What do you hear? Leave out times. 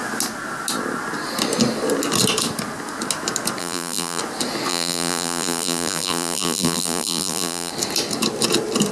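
Steel lock-pick rake scraping and clicking over the pins of a Bell Ballistic 500 cable lock's pin-tumbler cylinder while a tension wrench holds it: many small irregular clicks and ticks, with soft handling rustle. The raking does not open the lock.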